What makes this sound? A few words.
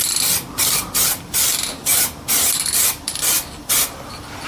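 spray can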